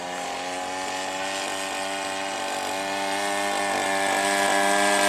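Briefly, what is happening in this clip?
Two-stroke petrol engine from a Krisbow 42.7cc grass cutter, driving the propeller of a radio-controlled plane in flight: a steady buzzing drone that grows louder as the plane comes close.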